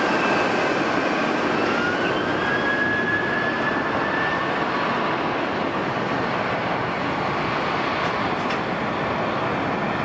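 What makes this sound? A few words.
jet engine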